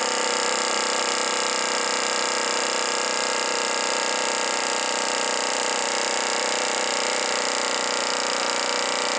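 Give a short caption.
A vintage Italian Z-motor compressed-air model engine running steadily on a 75 psi air charge, spinning a 7-inch propeller: an even whirring hum made of several steady tones.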